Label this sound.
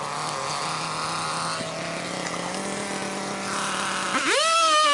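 chainsaw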